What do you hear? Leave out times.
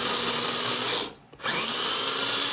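Toffy electric food chopper run in four pulses, one short and three longer, its motor whining as the blades chop raw vegetables, with the pitch falling away as it winds down after each pulse. Clicks and knocks of the motor unit and lid being fitted and lifted off come before and after the pulses.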